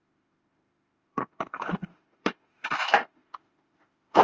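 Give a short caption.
Hands handling a cardboard box of trading cards and its foil packs: a string of short knocks and scuffs.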